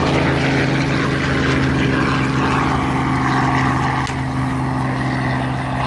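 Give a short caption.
The four radial engines of the Boeing B-17 Flying Fortress 'Aluminum Overcast' running with a steady low drone.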